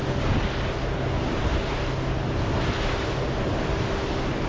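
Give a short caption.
Boat under way: wind buffeting the microphone and water rushing past the hull over the running Suzuki outboard.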